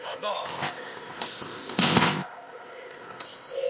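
Volleyball being struck hard and hitting the floor in a gym hall: a loud smack about two seconds in and another near the end, each echoing briefly.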